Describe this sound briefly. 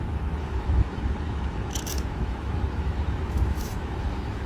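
A steady low background rumble.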